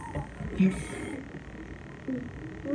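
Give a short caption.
Short voice sounds at a family meal.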